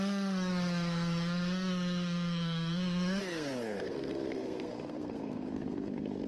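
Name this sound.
chainsaw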